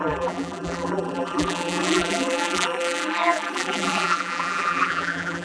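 Sport motorcycle engine revving hard during a stunt run: the pitch climbs for about three and a half seconds, then drops steeply. Tyre squeal sounds against the tarmac near the end.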